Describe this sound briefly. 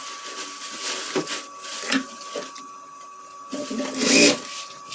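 Industrial sewing machine stitching in short bursts.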